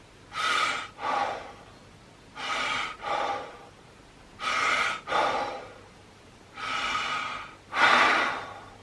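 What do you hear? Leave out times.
Wim Hof method power breathing.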